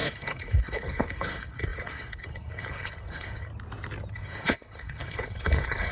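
Footsteps crunching on dry ground strewn with pine needles and cones, with scattered small knocks and one sharp snap about four and a half seconds in.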